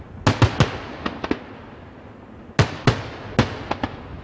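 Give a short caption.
Daytime aerial fireworks: shells bursting overhead as dozens of sharp, loud bangs in irregular volleys, each trailing off in an echo.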